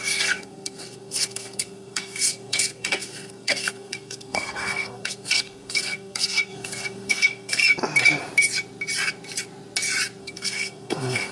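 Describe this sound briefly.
Metal fork scraping and clinking against a bowl while scraping thick banana bread batter out into a loaf pan.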